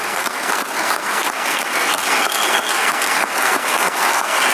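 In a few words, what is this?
applause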